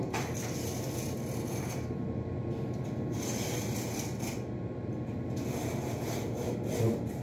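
Scraping and rubbing of a large wall tile being worked into place by hand, in two hissy stretches of a second or so, over a steady low hum.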